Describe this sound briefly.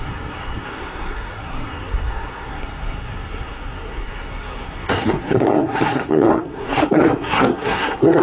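A machine runs with a steady low hum.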